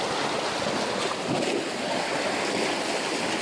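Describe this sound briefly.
Small sea waves washing and lapping against shoreline rocks: a steady wash of water with occasional sharper splashes.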